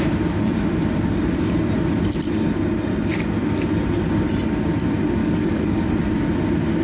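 Steady low rumble of a ventilation fan, with a few faint light clicks as chopsticks set salmon sashimi slices onto crushed ice.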